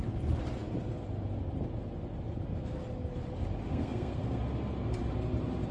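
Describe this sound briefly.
Interior sound of a Scania N94UB OmniCity bus on the move.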